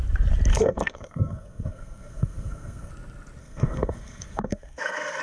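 Water splashing and sloshing at the surface as a freediver dives. It turns into muffled underwater sound with scattered clicks and a couple of bubbly bursts. Near the end it cuts to a steady hum.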